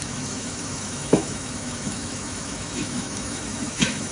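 Onions, tomato paste and curry powder sizzling steadily in a wok over a gas flame, with two short sharp knocks, one about a second in and one near the end.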